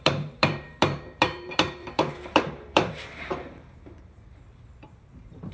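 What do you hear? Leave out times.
A hammer tapping bolts into the holes of a steel coupling drive gear.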